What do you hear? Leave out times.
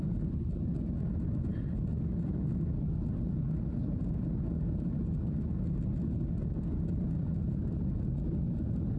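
Steady roar of a Boeing 737-800's jet engines and rushing air, heard inside the passenger cabin during the climb after takeoff.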